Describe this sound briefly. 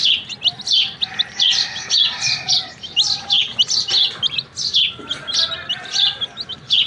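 A flock of young chicken chicks peeping without pause, with many rapid high cheeps overlapping one another.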